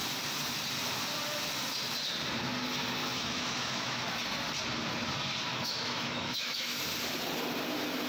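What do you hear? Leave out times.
Industrial peanut air blancher running: a steady, loud machine noise with an even rush of air and a faint hum.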